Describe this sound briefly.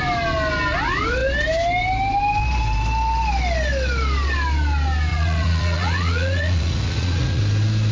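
Fire truck's siren sweeping slowly down and up in long wails, heard from inside the crew cab over the steady drone of the truck's engine.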